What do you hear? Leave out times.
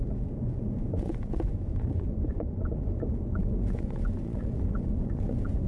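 Hyundai Kona Hybrid driving along, a steady low road and tyre rumble heard from inside the car.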